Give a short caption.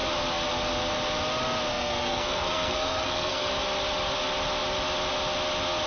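QAV250 racing quadcopter's brushless motors and propellers whining, heard from a camera on the craft itself.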